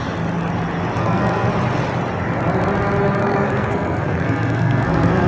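Steady background hum of a motor vehicle engine, a low drone that wavers slightly in pitch over a noisy rumble.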